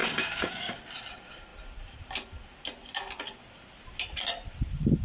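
Scattered sharp metallic clicks and clinks from hand work on a hay tedder's steel frame and fittings. They come one at a time, a handful over a couple of seconds, after a brief rustle at the start. A louder low rumbling sound comes near the end.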